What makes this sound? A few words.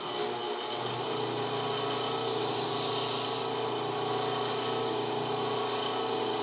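lathe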